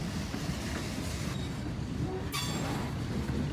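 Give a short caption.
Freight train cars rolling past.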